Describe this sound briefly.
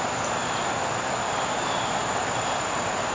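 Insects trilling steadily at a high pitch over a steady hiss of background noise.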